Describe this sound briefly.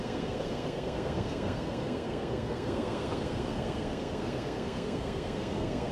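Mountain stream water rushing steadily.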